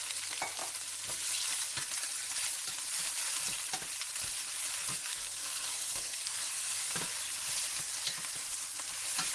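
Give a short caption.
Prawn heads sizzling as they brown in hot oil in a stainless steel pot, stirred with a wooden spatula that knocks and scrapes against the pot now and then.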